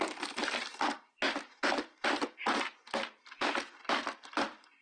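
A cardboard box stabbed over and over with a thin rod: about a dozen sharp cardboard thuds, two or three a second.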